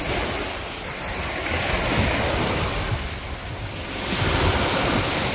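Sea surf washing onto a beach, with wind buffeting the microphone; the waves swell louder about two seconds in and again near the end.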